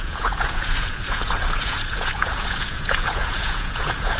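Footsteps wading through the shallow water of a cross-country water obstacle, splashing irregularly, over a low wind rumble on the microphone.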